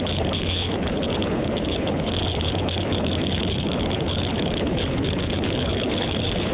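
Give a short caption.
Steady road and wind noise from a vehicle travelling along a paved road, with a low, even hum underneath and a constant high hiss, unchanging throughout.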